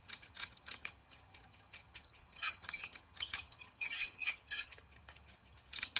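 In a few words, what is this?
bee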